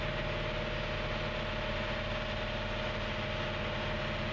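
Boat engine idling steadily: an even low hum with a steady tone over it.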